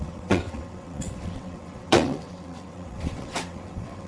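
A few separate knocks and clunks of kitchen handling, such as a glass pitcher being set down and a cupboard or fridge door shutting. The loudest knock comes about two seconds in, over a steady low hum.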